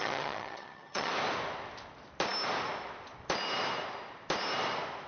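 Ruger SR1911 Officer-style compact .45 ACP pistol fired six times, about one shot a second. Each report is sharp and followed by a long fading echo, and a thin metallic ring comes with most of the shots.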